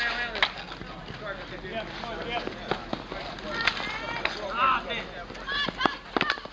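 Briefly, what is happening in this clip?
Players shouting to one another across an outdoor street hockey game, with frequent sharp clacks of hockey sticks hitting the ball and the asphalt court.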